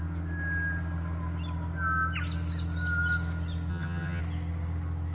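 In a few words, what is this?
birds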